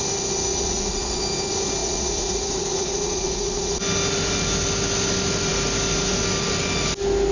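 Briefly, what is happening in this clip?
Wood-panel CNC router's spindle running and machining a wood-grain board, a steady whine over a continuous rush of dust extraction.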